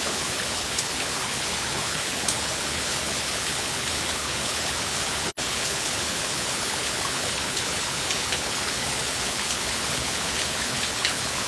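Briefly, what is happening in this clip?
Heavy rain pouring steadily, a dense even hiss.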